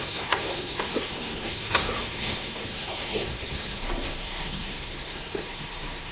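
Boneless chicken pieces frying in a pot of hot oil with a steady sizzle, stirred with a wooden spoon that knocks lightly against the pot a few times.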